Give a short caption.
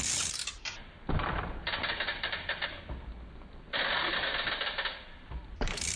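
Mountain bike's rear freehub ratchet buzzing with rapid clicks as the bike coasts on dirt, in two stretches.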